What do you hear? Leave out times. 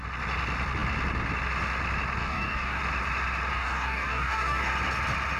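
A John Deere tractor's diesel engine running steadily as it pulls a round baler along the hay rows.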